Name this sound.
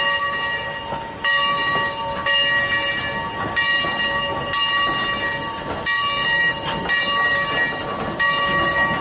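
locomotive bell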